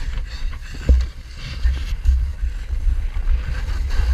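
Wind buffeting the microphone of a body-mounted action camera while a snowboarder gets up and rides off down the slope, with the board's hiss over the snow under it. A single thump about a second in.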